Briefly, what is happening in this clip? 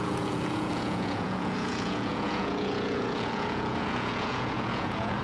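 Several stock car racing engines running at racing speed around a short oval track. It is a steady, loud mix of engine notes whose pitches shift as the cars pass.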